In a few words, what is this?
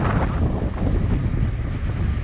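wind noise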